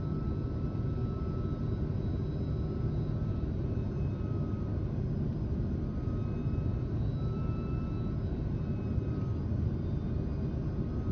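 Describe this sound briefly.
Airliner cabin noise in flight: a steady low rumble of the engines and airflow.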